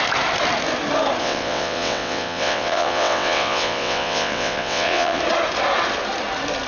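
Stadium crowd noise with voices and chanting from the stands. Near the end a single sharp crack, the metal bat meeting the pitch, and the crowd noise swells right after.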